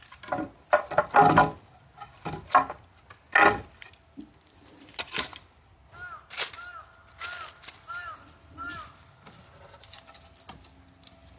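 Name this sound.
rustling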